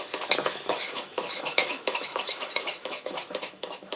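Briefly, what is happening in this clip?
A metal utensil stirring buttercream icing in a ceramic bowl, clinking and scraping against the bowl in quick repeated strokes as red food colouring is mixed through.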